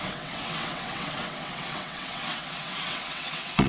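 Fish pieces and teriyaki sauce sizzling in a hot frying pan with a steady hiss after deglazing. Near the end a sharp knock of metal on the pan.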